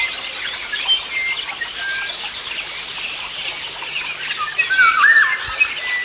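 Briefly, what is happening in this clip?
Many birds calling together in tropical rainforest, a dense mix of short chirps and whistles. Louder swooping calls stand out several times.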